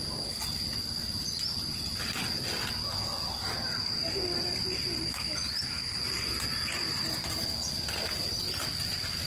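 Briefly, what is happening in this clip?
Steady, high-pitched insect drone, with a handful of short sharp clicks and faint rustling as bok choy is picked by hand.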